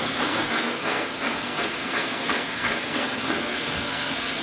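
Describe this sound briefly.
High-velocity force dryer blowing a steady rush of air through its hose into a poodle's coat.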